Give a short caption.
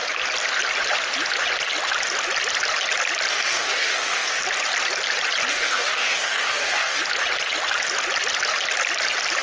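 Steady aquarium bubbling: a dense, unbroken stream of small bubbles in water, many tiny bubble sounds overlapping at an even level.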